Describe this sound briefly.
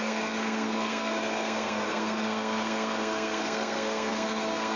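A steady low hum with a hiss over it, unchanging in pitch and level.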